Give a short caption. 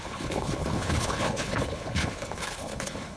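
Fishing handline being hauled in hand over hand in a wooden boat: irregular knocks, clicks and rustles of the line against hands, waterproof apron and gunwale.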